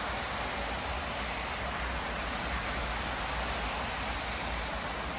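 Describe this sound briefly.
Steady motorway traffic on a wet road: the continuous hiss of tyres on rain-soaked tarmac as cars, vans and lorries pass.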